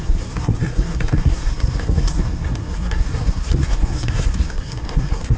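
Mountain bike riding fast down a leaf-covered dirt trail: tyres running over leaves, roots and rocks, with frequent irregular knocks and rattles from the bike over a steady low rumble.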